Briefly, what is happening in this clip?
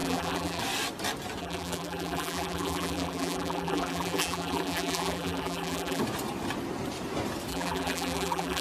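Twin-shaft scrap shredder running, its toothed cutter discs grinding and crunching a tangle of scrap metal and wiring: a steady machine drone with a low hum and a few sharp cracks as pieces break.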